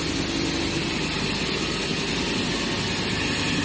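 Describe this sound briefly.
Network-cable production line machinery running steadily: a low hum under a constant hiss.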